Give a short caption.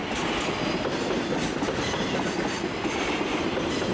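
Freight train's container flatcars rolling past at steady speed, with a continuous rumble and a clickety-clack of wheels over rail joints.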